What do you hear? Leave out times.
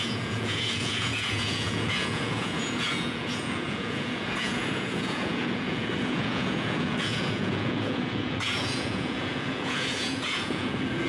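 Freight train's loaded container wagons rolling past: a steady rumble of wheels on rail, broken by irregular clicks and knocks as the wheels cross rail joints. At times the wheels squeal with a faint high ring.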